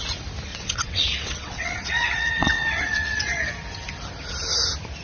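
A rooster crowing once, faintly: one long held call of about a second and a half, starting about one and a half seconds in. Faint clicks of fingers against a steel dish, and a short hiss about four seconds in.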